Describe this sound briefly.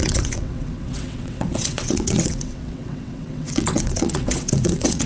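Typing on a computer keyboard: rapid keystrokes in three short runs with brief pauses between them.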